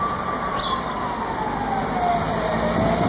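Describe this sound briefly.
An emergency vehicle siren wailing slowly.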